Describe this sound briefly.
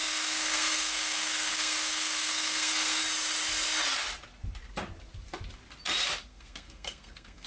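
Cordless drill spinning a 5-inch foam-backed 220-grit sanding disc with a knife edge held against it to reprofile the blade.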